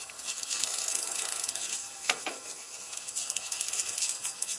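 Scrubbing of a wet, soapy mountain bike frame by hand: a busy crackling rustle of quick strokes, with a couple of sharper clicks a little over two seconds in.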